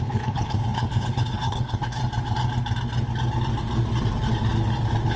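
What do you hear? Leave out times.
1964 Pontiac GTO's 389 Tri-Power V8, fitted with headers and a dual exhaust, idling steadily, heard at the tailpipes.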